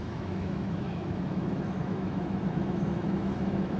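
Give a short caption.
Downtown street traffic.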